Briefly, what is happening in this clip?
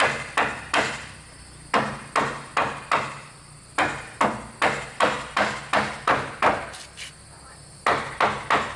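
Hammer blows on timber, knocking together the joints of a wooden bed frame.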